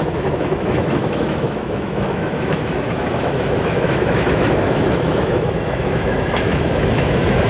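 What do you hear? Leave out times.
Freight cars of a CN freight train, centerbeam lumber flatcars among them, rolling past close by: the steady rolling noise of steel wheels on the rails.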